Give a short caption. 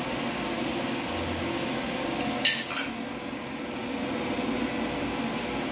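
Steady hum of running kitchen equipment, such as a fan or appliance motor, with a few short knocks.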